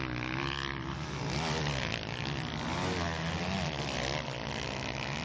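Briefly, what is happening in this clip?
Motocross dirt bike engines revving hard and dropping back as the bikes race past, the pitch rising and falling with each throttle change.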